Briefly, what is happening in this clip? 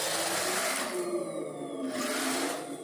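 Heng Long 1/16 M1A2 Abrams RC tank driving on a hardwood floor: electric drive motors and steel-gear gearbox whirring, the whine rising and falling with the throttle, with several surges of clattering metal-track noise.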